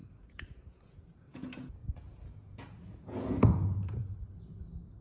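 Steel horseshoe worked against a running belt sander drum: short grinding passes and metallic knocks as the shoe is pressed on and lifted off. The loudest is a dull knock with a scrape about three and a half seconds in.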